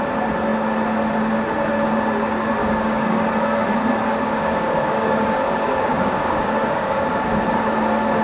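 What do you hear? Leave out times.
Plus Mill S5 5-axis dental milling machine running, its spindle and bur cutting a zirconia disc: a steady mechanical whir with several fixed tones.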